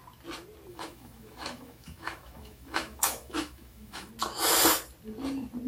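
Close-up chewing and mouth sounds of someone eating a bell pepper cup stuffed with mashed root vegetables: a string of small clicks and smacks, with a short breathy exhale about four and a half seconds in.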